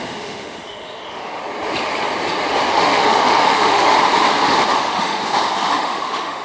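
Electric multiple-unit passenger train in Southern's green-and-white livery passing at speed, with steady wheel-and-rail noise. It eases off briefly about half a second in, then grows louder again and fades near the end.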